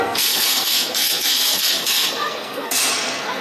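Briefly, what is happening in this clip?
Opening of a performance sound track played over a stage sound system.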